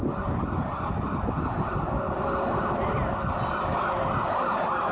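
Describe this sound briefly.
An emergency-vehicle siren sounding over steady outdoor background noise.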